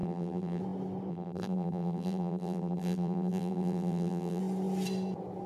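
A steady mechanical hum that drops in level about five seconds in, with several short hissing scrapes over it.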